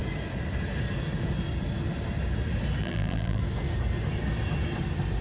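Freight train's covered hopper cars rolling past, a steady rumble of steel wheels on the rails.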